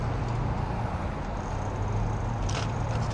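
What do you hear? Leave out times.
Steady road traffic noise from cars on the road alongside, heard from a moving bicycle.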